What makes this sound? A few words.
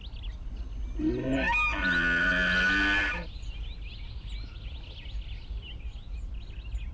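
animal call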